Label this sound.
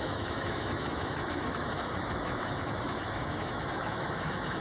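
model train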